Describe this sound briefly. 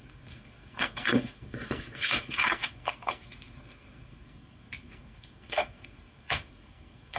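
Small craft pieces and card being handled on a tabletop.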